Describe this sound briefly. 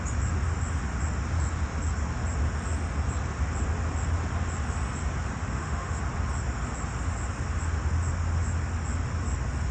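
Dawn chorus of crickets trilling steadily and high.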